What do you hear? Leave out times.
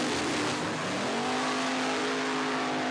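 A drag-racing truck's engine at full throttle down the strip.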